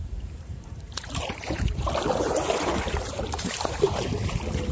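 Water sloshing and splashing against a kayak hull, louder from about one and a half seconds in, over a steady low rumble of wind on the microphone.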